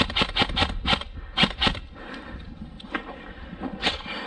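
Quick footsteps crunching on a dry dirt and gravel track for about two seconds, then quieter; a single sharp click near the end.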